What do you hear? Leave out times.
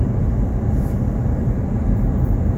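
Steady low rumble of a car moving slowly, engine and tyre noise heard from inside the cabin.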